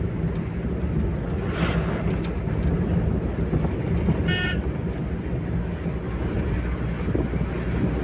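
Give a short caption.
Steady engine and road noise from inside a moving vehicle on a highway.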